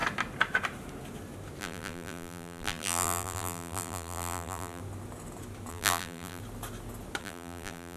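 Plastic clicks and scrapes of the ER2 pump pistol's CO2 end cap being twisted and pressed into the clear plastic grip, a quick run of clicks at first and scattered single clicks after. A brief hiss comes about two and a half seconds in.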